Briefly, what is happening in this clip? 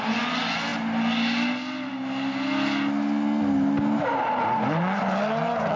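Drift cars' engines revving hard and sliding through a corner, their pitch climbing and falling again and again as the throttle is worked, with tyres squealing and skidding in repeated bursts.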